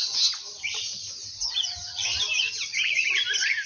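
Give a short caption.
Several caged songbirds calling at once: a dense, continuous chorus of overlapping chirps, whistles and twittering phrases that rises and falls in loudness without a pause.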